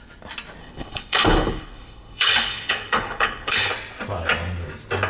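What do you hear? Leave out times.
Hand ratchet wrench on an extension working an exhaust downpipe flange nut.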